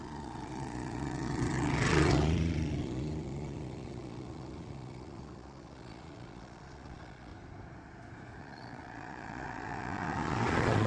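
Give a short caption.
Road vehicles driving past one at a time.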